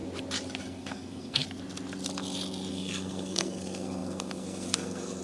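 Masking tape being peeled and crumpled off a freshly spray-painted engine block, giving irregular crinkling crackles and clicks, over a steady low hum.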